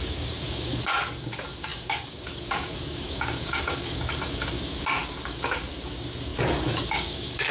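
Irregular metallic clicks and knocks of a hand tool and loose parts inside an automatic transmission case as an internal part is worked free, the two loudest knocks near the end. A steady low hum and hiss of the shop runs underneath.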